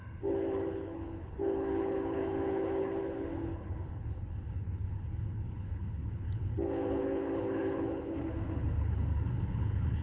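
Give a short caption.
Horn of an approaching CSX ET44AH diesel locomotive leading an intermodal freight train.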